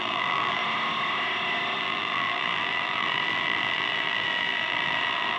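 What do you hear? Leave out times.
Corded electric drill running steadily with a diamond core bit grinding through wet glass, a high wavering whine over the motor's drone.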